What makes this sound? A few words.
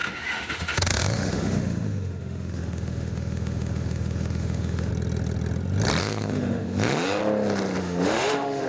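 car engine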